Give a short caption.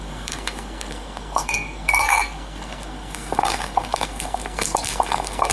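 Paper sachet crinkling as its contents are shaken into a ceramic mug, with a metal spoon clinking against the mug.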